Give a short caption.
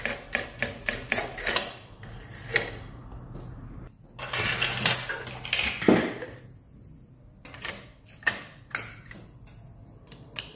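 Toothbrush scrubbing a laptop motherboard.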